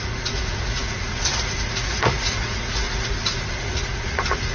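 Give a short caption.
Handling of raw marinated chicken in a plastic tub with gloved hands: a few sharp clicks and knocks.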